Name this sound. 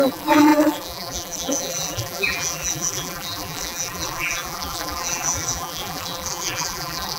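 insect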